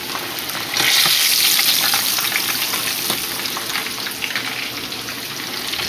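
Fish frying in a pan of hot grease: a steady crackling sizzle with scattered pops, swelling sharply about half a second in and then easing back.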